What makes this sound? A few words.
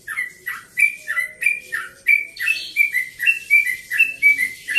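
bulbul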